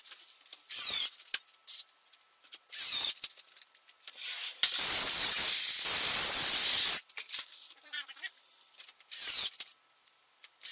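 Cordless drill running in short bursts into the side panel of a melamine board cabinet, its motor whine rising and falling with the trigger. The longest burst lasts about two seconds, in the middle.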